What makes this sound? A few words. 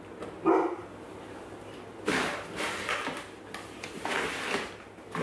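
dog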